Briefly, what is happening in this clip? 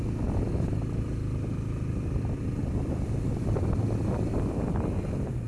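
Motorcycle engine running steadily off the throttle with the clutch engaged while descending a steep hill road, holding the bike back by engine braking.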